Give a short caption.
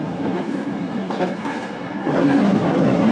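Running noise of a JR Kyushu BEC819 'DENCHA' battery-electric train, heard inside the motor car: wheels rolling on rail with a few faint clicks.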